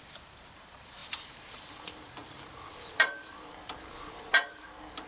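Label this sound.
engine crank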